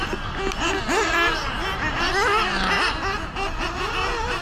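Several 1/8-scale nitro buggies' small two-stroke nitro engines revving up and down as they race, their pitches rising and falling over one another, with one falling sharply as a buggy passes about three seconds in. A sharp knock comes under a second in.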